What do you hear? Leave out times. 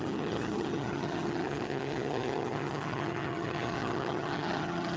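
Several vintage modified race cars' engines running on a short oval track, a loud continuous drone of overlapping engines.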